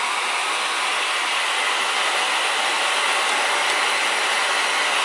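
Handheld hair dryer running steadily, a smooth even rush of blown air.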